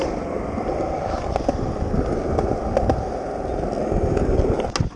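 Skateboard wheels rolling with a steady rumble, then near the end two sharp clacks a quarter second apart: the tail popping for a shove-it and the board landing.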